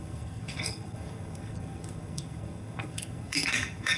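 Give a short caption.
Trading cards being handled and flicked through.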